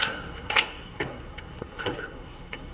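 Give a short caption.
Metal clicks and clunks from a steel front sway bar being worked by hand into its split urethane bushings and mounting blocks.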